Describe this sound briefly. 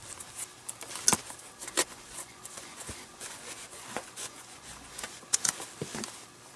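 Leather lace being drawn through the lace holes of a Mizuno Global Elite junior baseball glove with a metal lacing needle, with scattered clicks, rustles and handling knocks.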